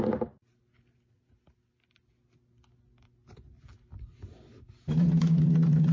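Industrial sewing machine starting up about four and a half seconds in and running steadily, stitching through leather panels, with a steady hum and rapid needle clicks. Before it there is a brief loud sound at the very start, then near quiet with faint handling of the leather.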